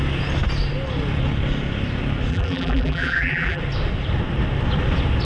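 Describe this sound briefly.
Steady low wind and road rumble from a bicycle ride through traffic.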